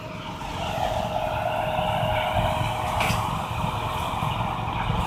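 Pelonis evaporative (swamp) cooler's fan running at its low speed setting: a steady rush of air with a steady hum, growing a little louder about half a second in.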